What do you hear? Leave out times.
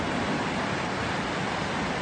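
Mountain stream rushing loudly over rocky cascades and rapids as a steady white-water noise.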